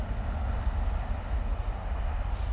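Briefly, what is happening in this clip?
Jet airliner taking off.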